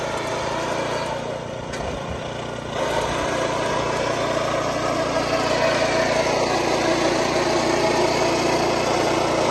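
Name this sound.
engine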